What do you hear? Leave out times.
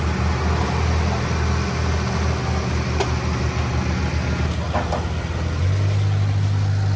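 Heavy earthmoving equipment's diesel engine running under changing load.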